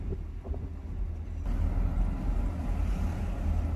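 Steady low rumble of a car driving along a road, engine and tyre noise together, with a rushing noise that gets louder about one and a half seconds in.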